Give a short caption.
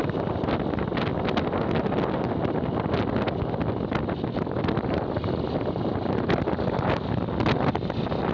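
Steady wind buffeting on the microphone of a moving vehicle, with a crackling rumble and the vehicle's engine and road noise beneath it.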